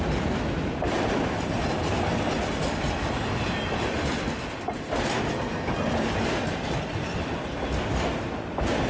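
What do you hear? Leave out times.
Autorack cars of a Norfolk Southern freight train rolling past close by: a steady, loud rumble of steel wheels on the rail with repeated clacking over the rail joints.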